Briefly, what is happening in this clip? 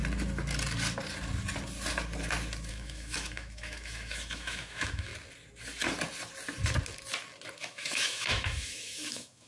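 A sheet of craft paper rustling and sliding on a tiled floor as hands fold it and press the creases flat, in short irregular rustles and scrapes.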